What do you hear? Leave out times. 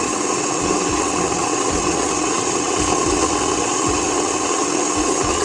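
KitchenAid tilt-head stand mixer running at a steady speed, its beater mixing flour, walnuts and chocolate chips into batter in the steel bowl: an even motor hum.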